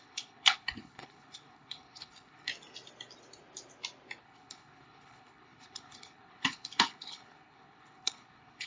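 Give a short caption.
Irregular small clicks and light metallic taps as screws are taken out of a graphics card with a screwdriver, the clicks coming singly and in short clusters with pauses between.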